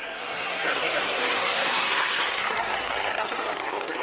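Propeller-driven F4U Corsair-type fighter making a low pass overhead: its engine drone swells to a peak about halfway through as it goes by, then slowly fades.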